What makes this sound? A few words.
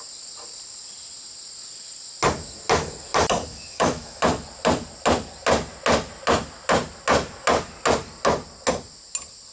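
hammer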